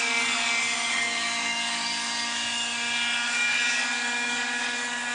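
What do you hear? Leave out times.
Thunder Tiger Raptor 50 radio-controlled helicopter in forward flight, its nitro glow engine and rotor blades making a continuous high-pitched whine. The pitch drifts a little up and down, and the sound swells and fades as it flies about.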